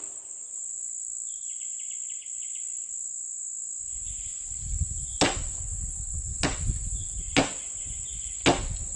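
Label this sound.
sledgehammer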